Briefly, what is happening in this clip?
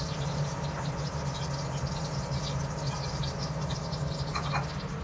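Petai beans frying in hot oil in a steel wok.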